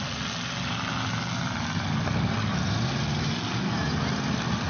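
Demolition derby car engines running together in the arena, a steady deep rumble over a wash of noise.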